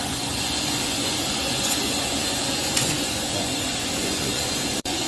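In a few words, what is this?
machine hum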